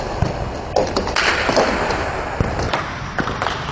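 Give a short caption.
Table tennis balls clicking in a multi-ball drill.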